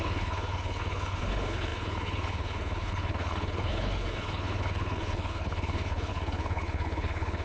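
Honda CRF250L's single-cylinder engine running steadily under a rider at low speed. The engine sound stops abruptly near the end, followed by a couple of sharp clicks.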